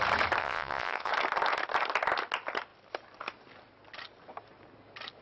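Audience applauding: dense clapping that thins out to a few scattered claps about three seconds in, with a low hum underneath that stops about a second in.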